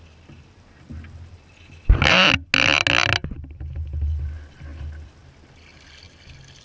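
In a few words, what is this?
water splash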